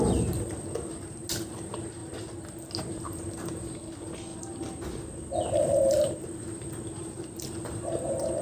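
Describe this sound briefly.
Wet eating sounds of rice and chicken curry eaten by hand: chewing, lip smacks and small mouth clicks.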